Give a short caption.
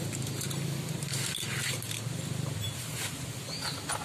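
Light metallic clinks from hand work on the exposed clutch of a Honda Revo Absolute motorcycle engine, a few spaced out.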